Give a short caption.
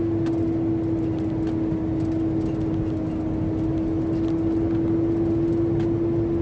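Semi-truck diesel engine pulling under load on a dirt road, heard from inside the cab.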